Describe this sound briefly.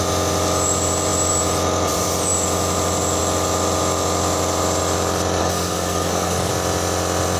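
Gravity-feed paint spray gun hissing as it sprays paint, over the steady hum of an air compressor motor running.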